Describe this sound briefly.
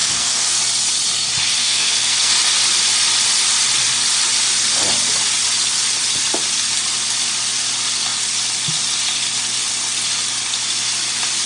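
New York strip steak frying in a nonstick pan: a steady sizzle with a few faint ticks and pops.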